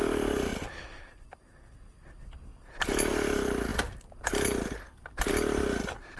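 Pocket bike's small two-stroke engine being pull-started: about five quick yanks of the recoil cord, each cranking the engine briefly without it catching, with a pause of about two seconds after the first pull.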